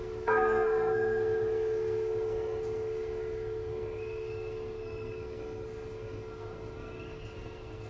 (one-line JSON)
{"title": "Heraklion, Downtown, near Agios Minas Cathedral - bell", "date": "2012-10-28 11:20:00", "description": "striking a bell standing on a pedestal. recorder inside the bell", "latitude": "35.34", "longitude": "25.13", "altitude": "32", "timezone": "Europe/Athens"}